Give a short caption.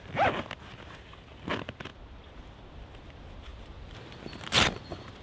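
Heavy canvas of a swag tent being handled as the door flap is rolled up and tied back, with scattered rustles and dry leaves crunching under the knees.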